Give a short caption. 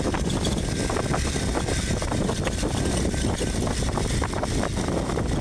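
Motorcycle riding on a rough dirt track: heavy, steady wind rumble on the microphone over the engine running underneath.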